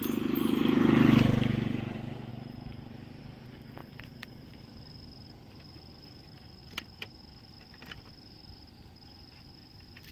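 A motor vehicle passes close by: its engine rises to a peak about a second in, then fades away over the next few seconds. After it, a thin steady high tone and a few faint clicks.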